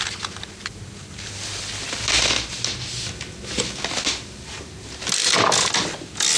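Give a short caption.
Small handling sounds at a desk: a pen scratching on paper with scattered light clicks and scrapes.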